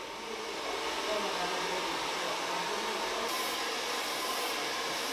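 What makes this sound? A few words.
hair dryer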